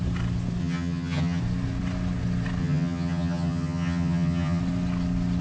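Horse cantering and jumping on sand arena footing: faint, irregular hoofbeats over a steady low hum.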